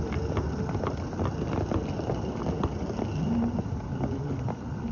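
Train of small model coal wagons rolling past on a garden-gauge track behind a live-steam locomotive: wheels clicking irregularly over the rail joints over a low rolling rumble.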